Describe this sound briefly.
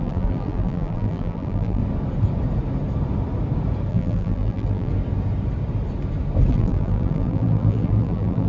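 Car cabin noise while driving: a steady low engine hum and road rumble from the tyres.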